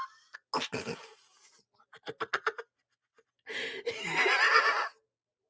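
A person laughing hard in high-pitched, wheezy bursts: a falling squeal at the start, a quick run of short breathy pulses about halfway, then a long, high, wavering squeal of laughter near the end.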